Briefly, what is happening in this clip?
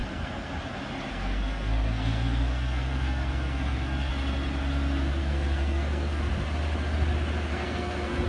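DB Class 612 diesel multiple unit running past under power: a steady low drone from its underfloor diesel engines.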